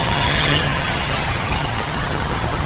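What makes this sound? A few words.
traffic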